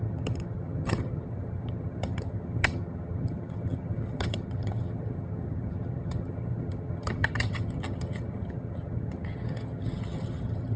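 Soft rustling and scattered light clicks from a sealed mask sachet being opened and a folded film sheet being handled and unfolded. One sharper click comes about two and a half seconds in and a small cluster of them near eight seconds, over a steady low hum.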